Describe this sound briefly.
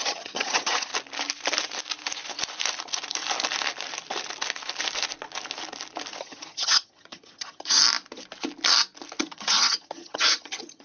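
Crinkling of plastic snack bags and kraft paper as packets are packed into a paper bag and cardboard box.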